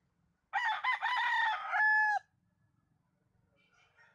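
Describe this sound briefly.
Gamefowl roosters crowing in turn.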